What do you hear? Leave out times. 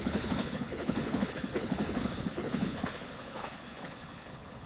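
Amtrak passenger train passing at speed. The low drone of its GE Genesis diesel locomotive fades within the first moment.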